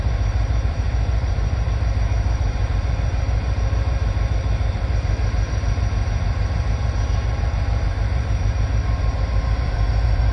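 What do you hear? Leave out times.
Horn of a Pakistan Railways HGMU-30 (GE U30C) diesel-electric locomotive.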